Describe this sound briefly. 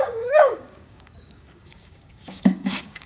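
A dog giving short high-pitched whining cries.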